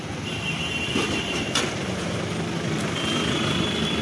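Busy street traffic noise: a steady engine rumble, with a high, thin steady tone heard twice and a single sharp click about one and a half seconds in.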